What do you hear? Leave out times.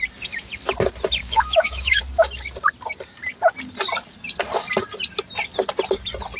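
Black francolin adults and chicks pecking at food on bare dirt: a scatter of quick taps and clicks.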